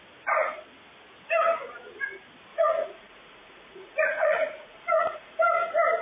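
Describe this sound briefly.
A dog barking repeatedly: about a dozen short, fairly high barks at uneven intervals.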